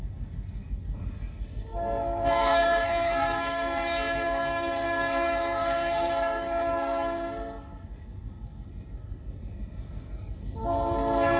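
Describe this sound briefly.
Diesel locomotive's multi-note air horn sounding the grade-crossing signal: two long blasts, a short one.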